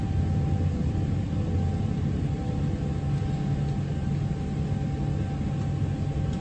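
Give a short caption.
Cabin noise of a Boeing 777-300ER climbing after takeoff: the steady rumble of its GE90 engines and the airflow, with a steady whine of several tones over it.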